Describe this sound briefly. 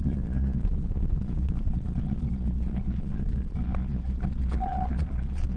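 Wind buffeting the microphone as a bicycle rolls along a wet gravel lane: a steady low rumble with scattered small clicks and ticks from the tyres on grit.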